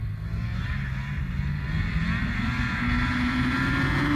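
Snowmobile engine, the Ski-Doo Skandic's 600 EFI two-stroke, running and speeding up, its pitch rising and the sound growing steadily louder as it draws closer.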